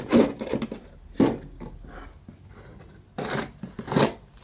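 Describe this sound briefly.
Cardboard shipping box being handled and turned over on a desk, giving irregular knocks and scrapes.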